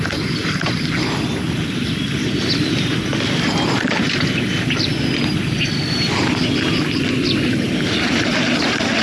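Outdoor ambience: a steady low noise, with a few short high bird chirps and scattered light clicks and knocks. The knock about three and a half seconds in is the loudest, and clicks cluster near the end.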